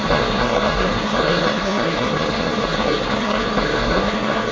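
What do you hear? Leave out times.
Hot air rework station blowing steadily with a constant hum and airy hiss, heating the solder to refit a small resistor on a laptop motherboard.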